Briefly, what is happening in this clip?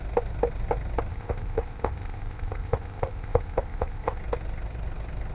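Kia K3000's diesel engine idling steadily with its oil filler cap being taken off for a blow-by check, which it passes.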